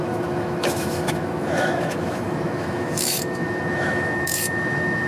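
A 13 mm ratcheting wrench being worked onto a starter solenoid's terminal nut. There is a single sharp metallic click about a second in and two short scraping hisses a few seconds later, over a steady low hum.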